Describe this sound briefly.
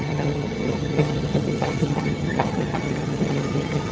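Train running along the track with a steady rumble and rail clicks.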